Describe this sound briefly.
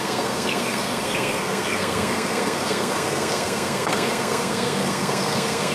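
A colony of honey bees buzzing steadily as a dense, wavering hum over the open frames of the hive.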